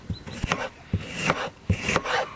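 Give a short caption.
Kitchen knife slicing an onion on a wooden cutting board.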